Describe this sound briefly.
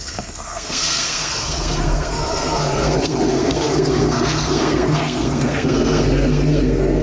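High-pressure drain jetter washing out a sewer pipe.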